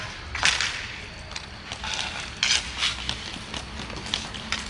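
Roller hockey play: irregular sharp clacks of sticks and puck, over a steady low hum.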